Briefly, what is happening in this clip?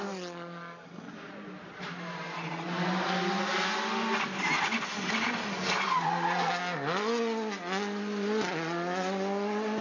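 Rally cars driven flat out on a stage, one after another: engines revving hard and climbing through the gears, each rise cut short by a shift.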